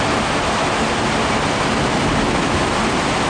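Steady factory-floor din of a truck assembly line: an even rushing noise of machinery and ventilation, with no distinct knocks or tools standing out.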